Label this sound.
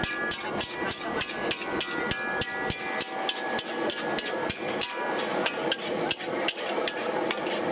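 wok spatula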